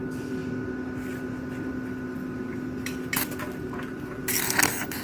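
Steel C-channel sections clanking as they are handled and shifted into line. A few knocks come about three seconds in, and a louder metallic clatter comes near the end, over a steady machine hum.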